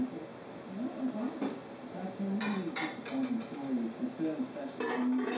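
Dishes and utensils clinking in a kitchen: two sharp clinks about two and a half seconds in and a quick run of them near the end, over ongoing conversation.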